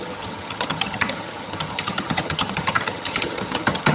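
Computer keyboard being typed on, with crisp individual keystroke clicks. A short run of keystrokes comes first, then a brief pause, then a longer, faster run.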